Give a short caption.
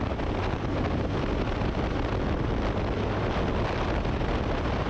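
Wind rushing over the GoPro microphone on a Jawa 42 motorcycle cruising at about 60 km/h, with the single-cylinder engine running steadily underneath. The sound stays constant, with no gear changes or revving.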